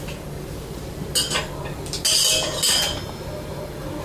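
A few sharp metallic clinks and clanks from a metal baking tray being handled: one about one and a half seconds in, then a quick cluster of two or three around two and a half to three seconds in, each with a short ringing tail.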